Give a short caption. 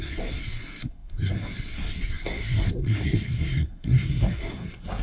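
Wind buffeting the microphone: an irregular low rumble with handling noise, heard while a hooked bass is being brought in.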